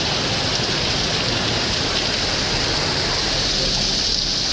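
Steady hiss of rain falling, an even wash of noise that holds at one level throughout.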